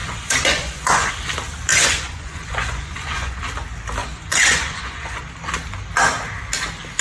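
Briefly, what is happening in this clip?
Beef and vegetables sizzling steadily in a wok.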